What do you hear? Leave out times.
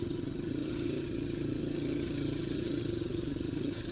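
Honda 400EX sport quad's engine running under throttle on a muddy trail ride, steady and loud.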